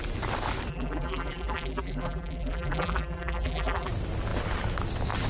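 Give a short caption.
Footsteps through long grass, leaf litter and dry fallen oil palm fronds.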